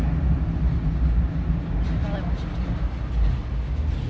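Inside a moving car's cabin: the steady low rumble of the engine and tyres on the roadway.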